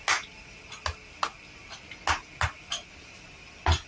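About eight sharp, short clicks at uneven intervals as the casings of stuffed potato sausages are pricked, so they will not burst while scalding.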